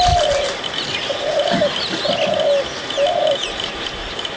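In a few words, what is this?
dove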